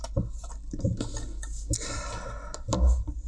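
Plastic hinge and headband of a pair of Bluetooth headphones being handled and turned over, giving scattered light clicks and knocks with a little rubbing, two knocks a little louder past the middle.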